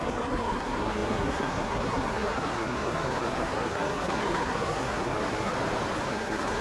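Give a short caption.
Mountain stream rushing steadily.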